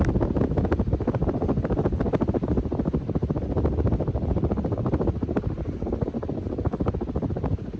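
A 54-inch Hunter Osbourne ceiling fan spinning, its heavy blades pushing a strong draft that buffets the microphone with a steady, low, gusty whoosh.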